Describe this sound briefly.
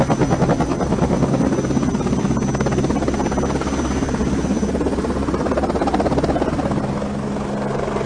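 Mi-24 attack helicopter passing low overhead.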